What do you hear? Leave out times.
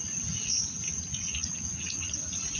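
A kitten lapping water from a bowl in faint, quick licks, under a steady high-pitched insect trill.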